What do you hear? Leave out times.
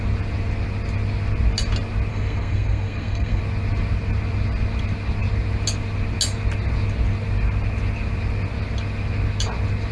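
Steady low hum of room equipment.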